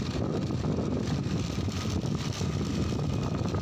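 Motorcycle ridden along a road: a steady wind rush on the microphone mixed with the engine running.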